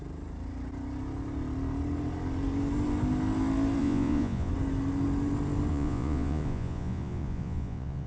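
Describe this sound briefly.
BSA Gold Star 650's single-cylinder 650 engine and exhaust under way.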